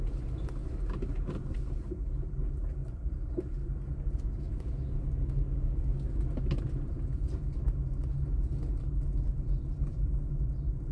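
Car driving slowly over an interlocking concrete paver street, heard from inside the cabin: a steady low rumble of engine and tyres, with a few light knocks.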